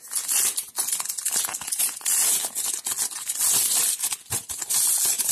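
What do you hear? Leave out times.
Foil trading-card booster pack being handled and torn open: the wrapper crinkles and tears in a run of short bursts.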